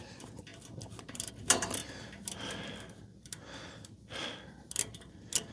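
Screwdriver backing a small screw out of the outlet pressure tap of a gas valve: faint, irregular metal clicks and ticks, with a few louder knocks.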